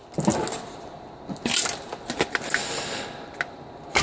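Light clicks and knocks of red 18650 lithium-ion cells, pulled from a laptop battery pack, being picked up and handled on a workbench: one about half a second in, a quick cluster in the middle, and a faint one near the end.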